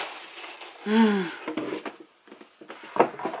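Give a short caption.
Rustling and scraping of a cardboard shipping box and its packing as a hand rummages inside it, in short patches.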